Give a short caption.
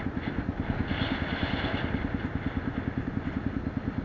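Off-road motorcycle engine running at an even, steady pace while riding a gravel dirt track, heard from on the bike.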